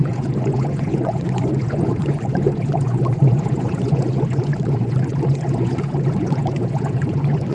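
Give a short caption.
Water boiling in a pot: a dense, steady bubbling that keeps an even level throughout.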